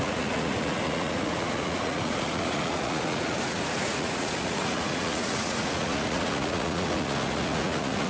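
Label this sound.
ocean surf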